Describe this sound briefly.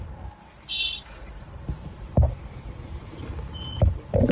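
Several knocks and clatters from handling an electric hand mixer and a plastic mixing bowl while flour is tipped in.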